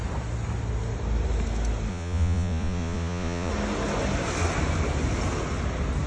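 City street traffic noise: a steady rumble of vehicles, with an engine hum that holds for a couple of seconds mid-way, and wind noise on the phone's microphone.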